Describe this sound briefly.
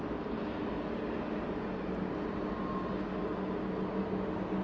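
Long CN freight train passing.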